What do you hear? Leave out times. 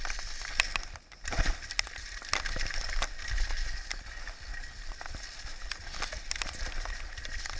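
Mountain bike descending a wet dirt trail: tyres running over the ground with the chain and frame rattling and knocking over bumps, and a low wind rumble on the microphone.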